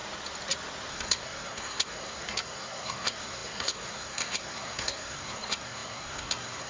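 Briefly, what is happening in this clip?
Steady rush of water running out through a partly raised reservoir gate.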